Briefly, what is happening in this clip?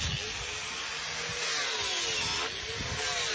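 Handheld angle grinder with an abrasive disc grinding the wooden face of a cricket bat.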